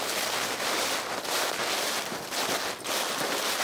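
Footsteps crunching and rustling through a thick layer of dry fallen leaves on a steep slope, in an uneven series of steps.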